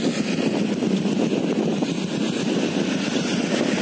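Wind buffeting the microphone: a steady, unevenly fluttering rumble.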